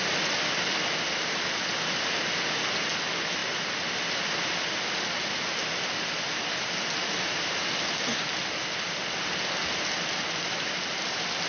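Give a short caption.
Steady rain falling, a continuous even hiss that does not let up.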